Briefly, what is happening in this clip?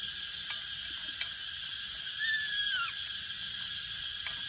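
Steady chorus of night insects.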